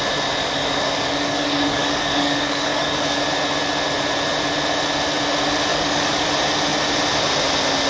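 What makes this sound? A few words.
model airplane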